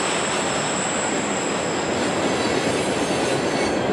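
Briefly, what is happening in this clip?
Loaded rail cars of a continuous-welded-rail train rolling past, a steady rumble and clatter of wheels on the track.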